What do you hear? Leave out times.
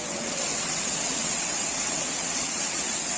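Bakthang Falls, a waterfall, rushing: a loud, steady hiss of falling water that does not rise or fall.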